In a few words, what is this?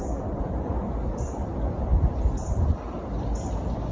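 chirping animal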